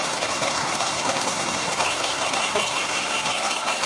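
Steady loud running of the engines of the vehicles following a bullock-cart race, mixed with wind noise and shouting voices. About halfway through, a high, evenly pulsed beeping joins in.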